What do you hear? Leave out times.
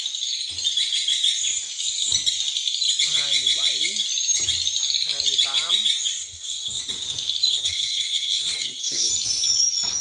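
Swiftlet calls, a dense, high chirping that never lets up, inside a swiftlet house fitted with tweeter speakers that play such calls to lure the birds.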